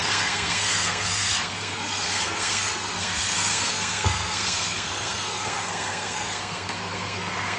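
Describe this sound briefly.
Shark upright vacuum cleaner running steadily while its hose and wand suck along the stair edges.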